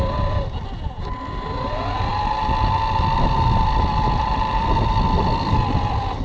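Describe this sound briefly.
Radio-controlled car's motor whining as it drives on asphalt, its pitch following its speed.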